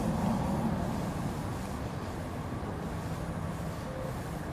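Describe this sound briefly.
A steady low background rumble, with a few faint scrapes of a fillet knife cutting meat from a duck breast.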